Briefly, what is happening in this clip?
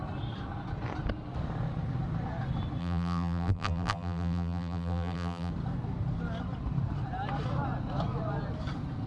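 Metal spatula chopping chicken on a flat iron griddle.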